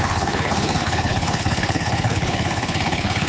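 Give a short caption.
Kohler Lombardini single-cylinder diesel engine of a walk-behind rotary power weeder running steadily under load with a fast, even knock, as its rotary tines churn dry soil.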